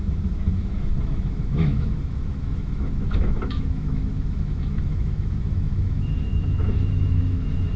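Pickup truck engine running in reverse while it backs a boat trailer down the launch ramp, a steady low rumble with a few light knocks from the rig.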